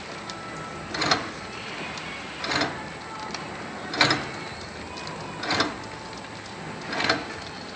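Automatic extruder packing machine for modelling clay running steadily, with a sharp clack about every one and a half seconds, one per packing cycle.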